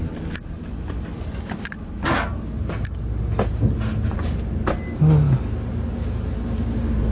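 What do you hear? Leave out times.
A person walking into a small shop: irregular footsteps and handling clicks and knocks.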